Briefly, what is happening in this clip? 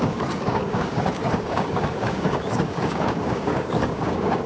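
Steady, fluttering rush of a paddle boat under way, water splashing and wind buffeting the microphone, with a few faint clicks.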